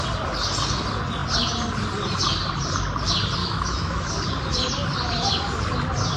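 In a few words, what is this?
bird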